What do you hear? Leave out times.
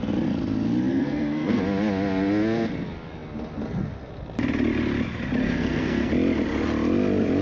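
Enduro dirt bike engines revving up and down under off-road riding, their pitch rising and falling again and again.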